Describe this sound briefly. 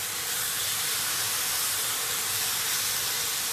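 Marinated chicken breasts sizzling in hot oil in a nonstick frying pan, a steady hiss as they are seared and turned with tongs.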